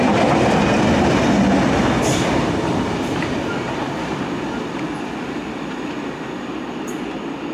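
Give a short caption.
Freight train's open box wagons rolling past at close range, with steady loud wheel-on-rail noise.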